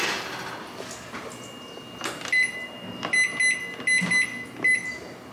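An oven door shut with a single loud thud, then a microwave's keypad beeping at each button press: about eight short high beeps, some in quick pairs, from about two seconds in.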